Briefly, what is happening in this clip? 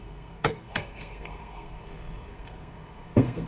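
Metal spoon scraping and clinking against a nonstick frying pan and a ceramic plate as stir-fried vegetables are served, in scattered light taps.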